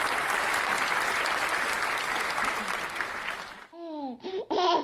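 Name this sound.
applause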